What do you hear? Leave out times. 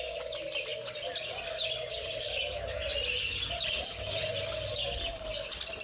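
A flock of budgerigars chattering and chirping continuously, many birds calling over one another.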